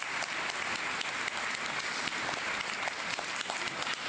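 A congregation applauding: many hands clapping steadily.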